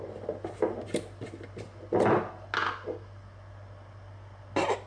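Plastic screw lid of a glass Nutella jar being twisted off and handled: a few short clicks and knocks with brief rubbing sounds, over a low steady hum.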